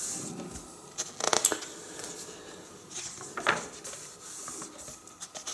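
Hands rubbing and handling the paper pages of an open hardcover book, with a few short rustles and crinkles, the clearest about one and a half and three and a half seconds in.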